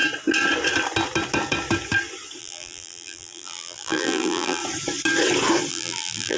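Chopped potatoes and carrots tipped into a hot metal pot of frying masala, landing with a quick run of clicks and clatter for about two seconds, then a quieter sizzle. From about four seconds in, a metal spatula stirs the vegetables through the oil, scraping and sizzling.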